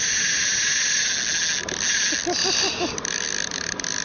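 Level-wind trolling reel's drag whining steadily as a hooked salmon runs and strips line off the spool, in long pulls broken briefly about two and three seconds in.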